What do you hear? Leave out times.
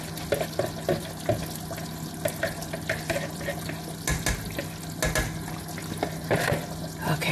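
Kitchen utensil clinking and knocking against a container during hand mixing and handling at the counter, with a few louder knocks, over a steady low hum.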